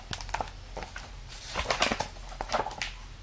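Pages of a picture book being turned and handled: a string of soft paper rustles with small clicks and taps, a little louder around one and a half seconds in.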